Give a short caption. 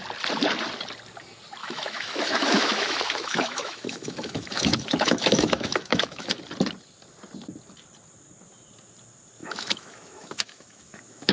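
Water splashing as a smallmouth bass hits a topwater lure.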